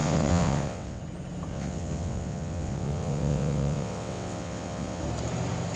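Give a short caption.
GMC Sierra 1500 pickup engine revving under throttle while a jacked-up wheel spins in the air.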